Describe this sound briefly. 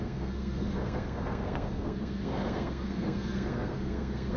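Sightseeing ship under way: the steady low drone of its engines, with the wake churning and rushing behind the stern. Wind buffets the microphone in uneven gusts.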